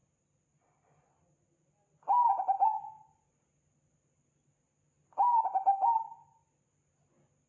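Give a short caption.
Zebra dove (perkutut) singing.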